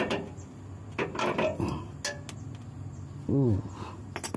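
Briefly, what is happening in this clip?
Metal hand tools, a socket extension and spanner, clinking and knocking against the bolts and underbody of a Mitsubishi Storm while the propeller shaft centre-bearing mount is being unbolted.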